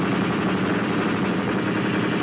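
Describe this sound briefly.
Automatic gunfire in a film soundtrack.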